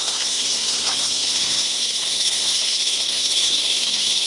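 Western diamondback rattlesnake shaking its tail rattle: a steady, unbroken high buzz, the snake's defensive warning.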